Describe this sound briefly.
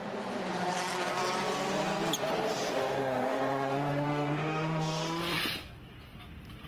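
Ford Focus RS WRC rally car's turbocharged four-cylinder engine running hard, its pitch rising and falling as it accelerates and slows.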